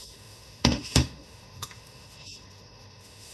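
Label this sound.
colander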